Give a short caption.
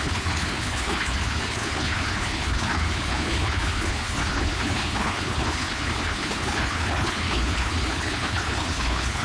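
Heavy rain falling on a car's windshield and body, heard from inside the moving car, steady throughout over a low rumble from the car.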